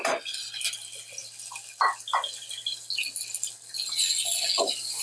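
Cut bitter gourd pieces sizzling in hot ghee in a small saucepan: a steady hiss with a handful of sharp crackles and pops.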